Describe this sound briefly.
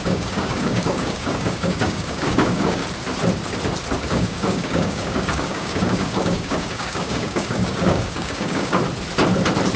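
Graphite pencil scratching and scraping on paper in short, uneven strokes, a steady hiss dotted with small ticks.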